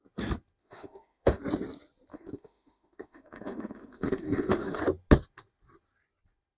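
Box cutter slitting the packing tape along a cardboard box's seam, with cardboard scraping in short spells and a longer stretch in the middle, then one sharp knock a little after five seconds in.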